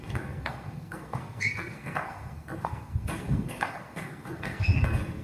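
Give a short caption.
Table tennis ball clicking as it is struck by the bats and bounces on the table during a rally, in an irregular run of sharp ticks.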